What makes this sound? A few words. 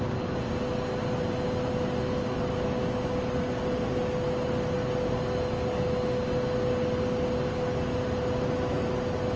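machinery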